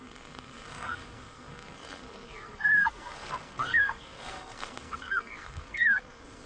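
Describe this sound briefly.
A small kitten mewing.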